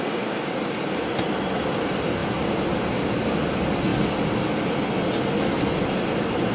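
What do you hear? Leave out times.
Car cabin noise while driving: engine and tyre rumble on a sealed road.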